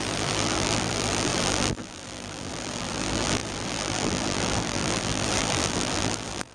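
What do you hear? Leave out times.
Storm wind buffeting the microphone over heavy surf breaking and churning.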